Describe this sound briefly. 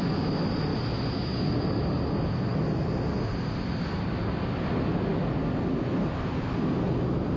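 Wind buffeting the microphone over the steady rumble of a moving vehicle.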